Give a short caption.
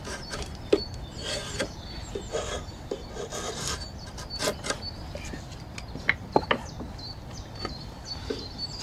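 Drawknife pulled in short scraping strokes along a length of branch clamped in a wooden shave horse, shaving off wood.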